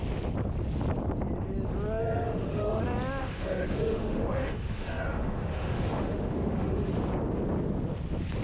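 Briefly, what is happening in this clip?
Strong wind buffeting the camera microphone.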